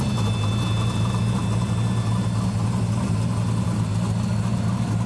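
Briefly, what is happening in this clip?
Street drag cars launching at full throttle. An engine revs up sharply and keeps climbing in pitch.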